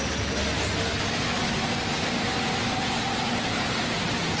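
Diesel engine of a Scania K320IA articulated bus running steadily: a low, even rumble.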